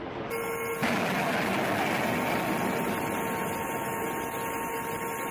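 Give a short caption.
Launch of an SSM-700K C-Star anti-ship missile from a frigate.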